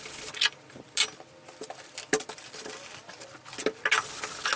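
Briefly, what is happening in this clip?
Hand sanding of a metal lamp shade with sandpaper: a dry, scratchy rasp of rapid back-and-forth strokes.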